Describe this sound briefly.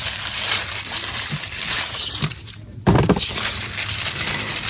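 Rustling and handling noise as ripe tomatoes are picked from the plants, with three sharp knocks.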